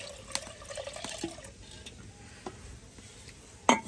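Water poured from a clay pot into a clay handi, a steady pour that tails off about halfway through. Two short loud sounds near the end.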